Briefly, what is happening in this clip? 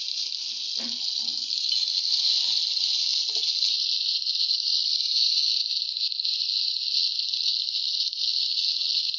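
Chicken shashlik skewers sizzling in hot oil in a frying pan, a steady hiss, with a few faint knocks as more skewers are laid in.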